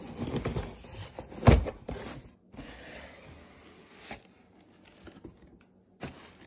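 Cardboard box being opened by hand: flaps rustling and scraping, with scattered clicks and a sharp knock about one and a half seconds in, then quieter handling with another knock later on.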